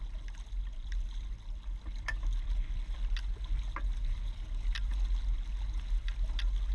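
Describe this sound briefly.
Water rushing and trickling along a Hobie 16 catamaran's hull under sail, with frequent small splashes and drips, over a steady low rumble of wind on the microphone.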